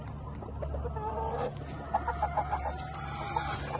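Gamefowl chickens clucking, a run of short repeated notes starting about a second in, over a steady low hum.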